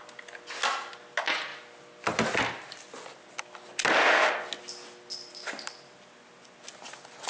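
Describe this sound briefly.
.22 rimfire Remington 597 rifle fire.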